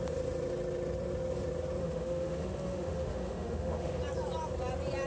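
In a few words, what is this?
boat engine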